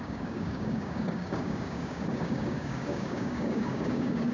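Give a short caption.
Class 66 diesel locomotive's EMD two-stroke V12 engine running as it hauls a freight train past, with the rumble and rattle of locomotive and wagon wheels on the track.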